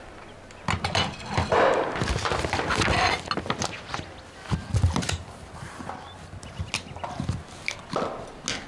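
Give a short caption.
Irregular clicks, taps and knocks of small objects being handled on a tabletop.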